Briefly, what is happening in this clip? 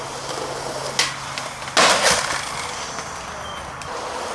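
Skateboard wheels rolling on concrete.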